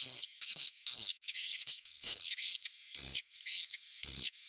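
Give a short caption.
Swiftlets calling: a dense chorus of high, rapid twittering chirps.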